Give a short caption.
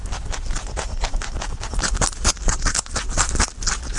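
A rabbit chewing raw carrot, close-miked: fast, crisp crunching that runs on without a break.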